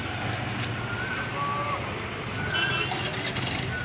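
Roadside traffic noise: motorcycle and scooter engines idling with a steady low hum, with people's voices in the background. It gets louder for about a second near the end.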